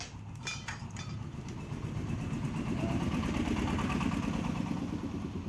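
A motor vehicle engine, most like a motorcycle, running close by. It grows louder towards the middle and then fades, as if passing, with a few clicks near the start.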